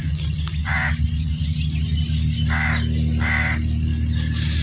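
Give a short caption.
Bird calls, about fourteen short ones in series of two to four, over a steady low hum.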